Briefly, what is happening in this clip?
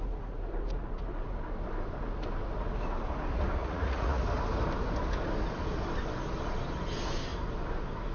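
Passenger railcar running slowly in along the platform, a steady low rumble.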